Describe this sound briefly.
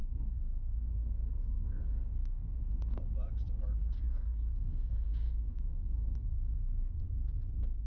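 Steady low rumble of a car heard from inside its cabin as it moves slowly in traffic.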